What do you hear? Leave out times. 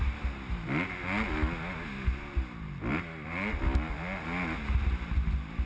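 Motocross bike engine revving hard and falling back again and again as it is ridden around a dirt track, its pitch rising and dropping with the throttle, heard from a helmet-mounted camera.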